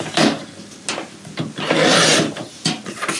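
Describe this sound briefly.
Fiskars sliding-blade paper trimmer cutting a sheet of patterned paper.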